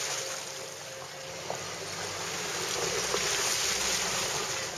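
Jeep driving along a wet gravel track: steady noise of tyres on gravel and water, with wind on a microphone held out of the window, over a low engine drone. A couple of small knocks, about two and three seconds in.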